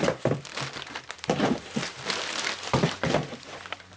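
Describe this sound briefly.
Clear plastic bag crinkling as it is handled.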